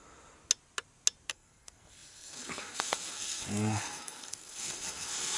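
Four sharp clicks in quick succession, about a quarter second apart. Then a black plastic bag rustling as hands handle it at a backpack, with one brief vocal sound partway through.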